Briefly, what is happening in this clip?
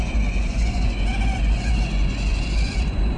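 Small electric drive motor and gears of a 1:18-scale RC crawler whining faintly on and off as it drives, over a steady low rumble.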